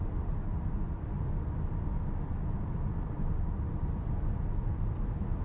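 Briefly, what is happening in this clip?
Road and tyre noise inside the cabin of a 2023 Volkswagen ID. Buzz Cargo electric van cruising at about 70 to 85 km/h: a steady low rumble with no engine note.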